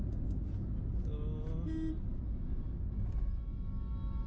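Steady road and engine rumble inside a moving car's cabin with the windows shut. A short pitched sound comes about one and a half seconds in, and a steady pitched tone is held through the second half.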